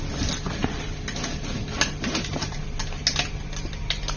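Cardboard phone box being handled, a quick irregular run of light clicks, taps and scrapes as the box is tilted and its inner tray worked out of the sleeve.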